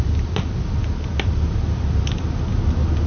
The stove in the fishing hut, White Sea, Russia - The stove in the fishing hut
The stove in the fishing hut.
Звук печи в рыбацкой избе, на улице шторм.